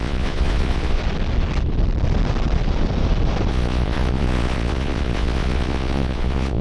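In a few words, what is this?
burner flame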